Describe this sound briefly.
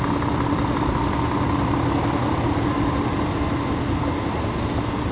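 Scania P450 tractor unit's turbocharged Euro 6 diesel engine idling steadily.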